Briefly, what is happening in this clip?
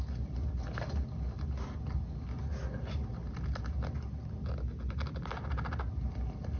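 Hamster scratching and gnawing at a painted corner: faint, irregular small scratches and clicks over a low steady hum.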